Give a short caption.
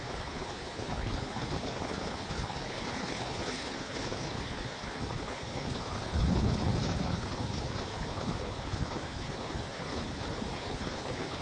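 Heavy rain falling steadily on wet pavement and runoff water rushing into a culvert drain.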